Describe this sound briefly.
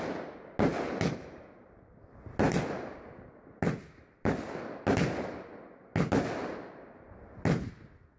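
Aerial fireworks going off.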